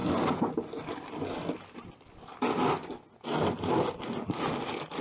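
Frozen peas and sweet corn rattling and rustling in their plastic bags as they are handled. The noise comes in three bursts: a long one, a short one about two seconds in, then another long one.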